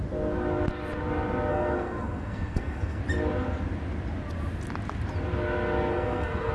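A horn sounding three times: a long blast, a short one, then another long blast, each one steady in pitch with several notes together. A sharp click cuts in during the first blast.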